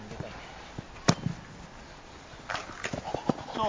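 A football kicked once with a sharp thud about a second in, followed later by a lighter knock.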